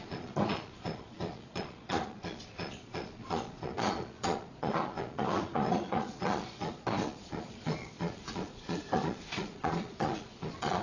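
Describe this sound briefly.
Meat cleaver chopping raw chicken on a thick wooden log chopping block.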